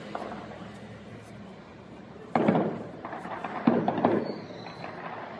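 Aerial firework shells bursting: two loud booms about a second and a half apart, the second followed by a spell of crackling.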